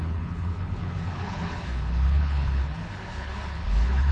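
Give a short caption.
A large engine running with a low, steady rumble. Its speed steps up and down several times.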